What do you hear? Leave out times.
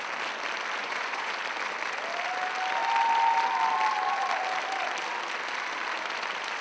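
Audience applauding steadily, with short cheers rising above the clapping several times.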